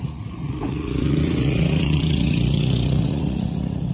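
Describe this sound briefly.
A motor vehicle drives past on the street.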